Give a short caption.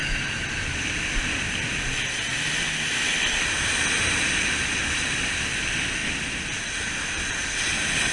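Ocean surf breaking and washing up the beach.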